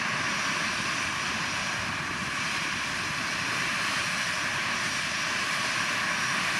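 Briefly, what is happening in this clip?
Boeing 737-800's twin CFM56-7B turbofan engines running at low taxi power as the jet taxis close by.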